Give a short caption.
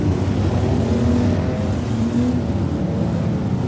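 Several demolition derby cars' engines running and revving up and down at once.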